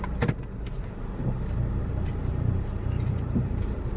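Low, steady rumble inside a car's cabin with the engine running, and a couple of sharp clicks about half a second in.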